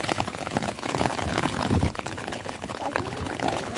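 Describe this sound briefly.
Heavy rain falling: a dense, steady patter of drops close to the microphone.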